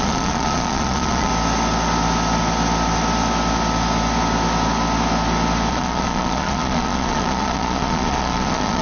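Bryant 3-ton 13 SEER straight-cool condensing unit running steadily: its Copeland scroll compressor gives a clean, even hum with a few steady tones over the rush of air from the powerful condenser fan.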